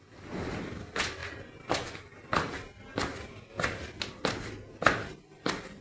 Sound effects > Human sounds and actions
Climbing the stairs
Mobile recording of footsteps on stairs
campus-upf, Stairs, Step